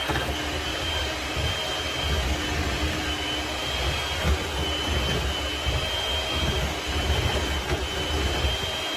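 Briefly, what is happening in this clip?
Electric hand mixer running, its beaters whipping chilled, hardened cream into a body butter.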